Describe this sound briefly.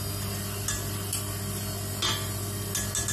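A metal spoon clinking and tapping against bowls as flour is spooned into a stand mixer's bowl: scattered light clinks.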